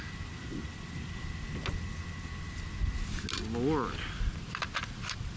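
Sharp metallic clicks and clinks of small metal objects being handled: a couple spread apart, then several in quick succession near the end.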